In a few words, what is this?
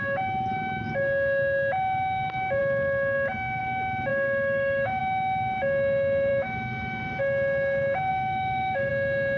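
level crossing alarm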